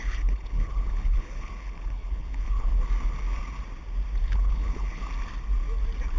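River water swishing and lapping against the hull of an inflatable raft as it drifts on a calm stretch of river, over a steady low rumble on the action camera's microphone. A single sharp click about four and a half seconds in.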